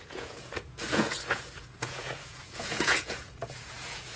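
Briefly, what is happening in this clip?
Hands pressing and kneading foamy, crumbly slime, giving dense crackling and popping clicks.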